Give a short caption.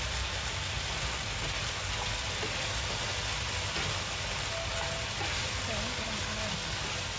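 Broccoli and beef sizzling in a frying pan on a gas hob, a steady hiss under a glass lid.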